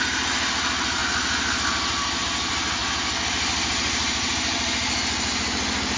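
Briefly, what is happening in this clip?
Band saw running while a teak board is fed through it: a steady mechanical drone with a fast, even low throb.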